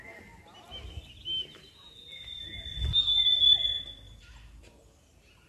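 Birds singing high whistled calls: short looping notes, then one long steady whistle about two seconds in that lasts about two seconds, over faint low rumble.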